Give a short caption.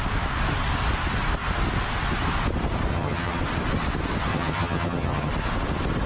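Water rushing down an enclosed water-slide tube under a rider's inner tube, a loud steady rush with wind buffeting the microphone.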